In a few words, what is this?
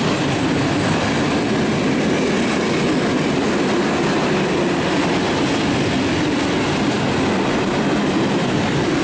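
freight train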